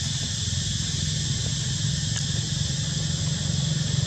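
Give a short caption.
Outdoor ambience.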